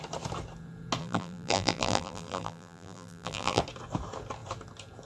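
Small objects being picked up and set down on a hard surface: irregular light clicks and knocks. A faint steady hum stops about two seconds in.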